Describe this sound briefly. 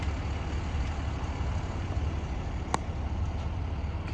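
Steady low rumble of idling fire-truck engines.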